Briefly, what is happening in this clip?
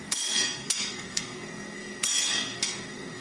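Hammer striking a hand-held chisel through red-hot steel laid on an aluminium plate on the anvil, cutting the bottle opener free from its bar.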